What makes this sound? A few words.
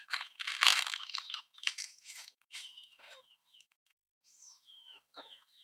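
chickens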